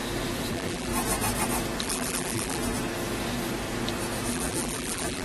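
Graphite pencil sketching on paper: faint scratching strokes that come and go.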